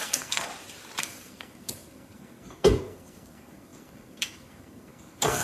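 Light paper rustling and clicks from handling a cut-open seasoning packet, with a single knock about halfway through. Near the end, a KitchenAid stand mixer switches on abruptly and runs with a steady motor hum, starting to beat cream cheese with the paddle attachment.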